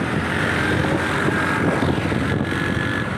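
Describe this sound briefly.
Road traffic heard from a moving vehicle: engines running with a note that rises and falls, and steady road noise, with a short horn toot now and then.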